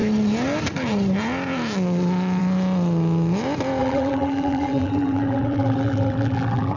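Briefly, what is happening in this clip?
Off-road 4x4 engines revving hard as they charge up a sand dune, held near the rev limiter, the pitch wavering quickly up and down in places.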